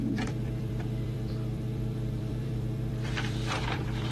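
Steady low electrical hum on the bench, with a few faint clicks and small handling sounds as a trimming tool works a preset on the radio's circuit board.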